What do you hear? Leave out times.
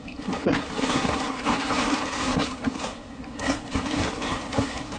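Foil-faced bubble insulation blanket crinkling and rustling in irregular bursts as it is wrapped and pressed around a hot water heater tank, with a few sharp knocks.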